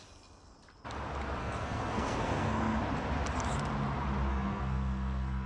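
A motor vehicle's engine running close by, starting abruptly about half a second in as a loud, steady low hum that shifts in pitch midway and then holds steady.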